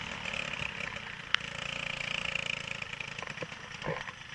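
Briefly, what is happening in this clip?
Racing kart's single-cylinder Briggs & Stratton Animal four-stroke engine running at low revs as the kart slows into the pits after the race.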